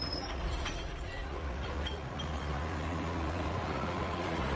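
Large plastic toy trucks towed in a line over concrete paving blocks, their hard plastic wheels rolling loudly and clattering over the joints.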